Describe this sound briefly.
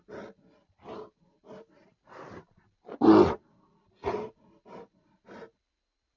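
Grizzly bear growling and roaring: first a run of short, soft grunts with one louder growl.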